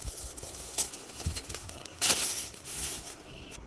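Clear plastic wrapping crinkling and rustling as a shawl is handled and taken out of its cover, with a louder crackle a little past two seconds in.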